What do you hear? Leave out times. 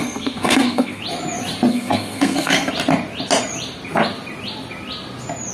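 Hard plastic clicks and knocks as the cover of an extension box is handled, pressed down and fitted back on over a wooden table.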